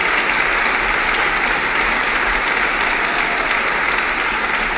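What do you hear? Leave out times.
Large audience applauding in a concert hall.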